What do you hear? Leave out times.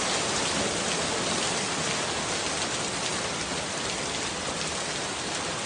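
Steady rain falling on leaves: an even hiss of many drops.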